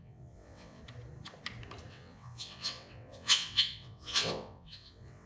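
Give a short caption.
Irregular sharp clicks and taps of a small screwdriver and a plastic motorcycle handlebar switch housing being handled and pried apart, with short quiet gaps between.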